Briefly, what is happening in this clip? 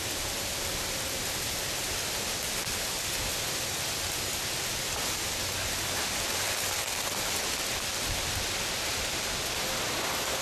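Steady rustling hiss of a breeze through dry autumn leaves in hardwood woods.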